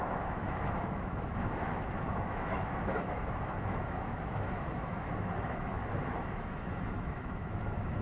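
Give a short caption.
Steady rumbling running noise of a moving train heard from inside the carriage, with a few faint knocks from the wheels on the rails.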